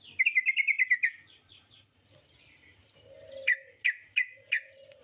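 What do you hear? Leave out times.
Yellow-vented bulbul singing.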